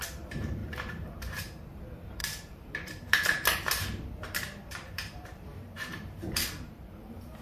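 Sharp metal clicks and scrapes as an AR-15 charging handle is worked into the upper receiver. The clicks are irregular and come thickest about three to three and a half seconds in.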